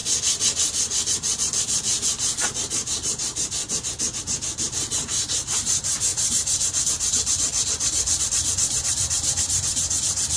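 Steel KA-BAR knife blade being hand-sanded with a folded piece of sandpaper, rubbing off the blackened finish toward bare steel. The sandpaper rasps in quick, even back-and-forth strokes and stops abruptly just before the end.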